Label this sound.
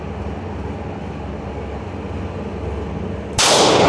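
pistol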